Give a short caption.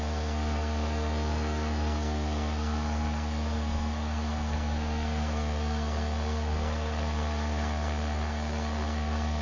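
Quad fitted with a swapped-in Kawasaki ER-6 650 cc parallel-twin engine, held at steady revs during a stationary burnout while the rear tyres spin and smoke.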